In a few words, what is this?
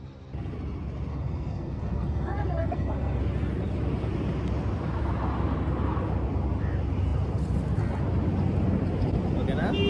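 dog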